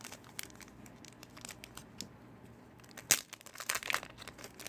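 Thin clear plastic wrapping around a stack of trading cards crinkling and tearing as it is pulled off by hand. Scattered crackles run throughout, with a sharp snap about three seconds in and a burst of crinkling just after.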